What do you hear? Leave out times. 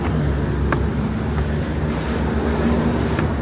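Street traffic: a motor vehicle's engine running as it comes close and passes.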